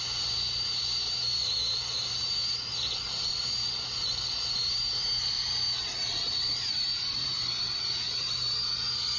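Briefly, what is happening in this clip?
Brazing torch flame burning with a steady hiss while it heats a refrigerant line joint. A steady high-pitched tone runs over it, with a low hum beneath.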